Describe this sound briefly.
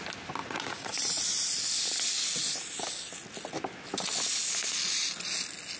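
Leak-detection foam sprayed onto a refrigerant coil in irregular hissing bursts.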